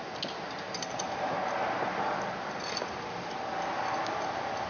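A few light metallic clicks and clinks as the steel halves of a crawler steering clutch assembly are handled and fitted together.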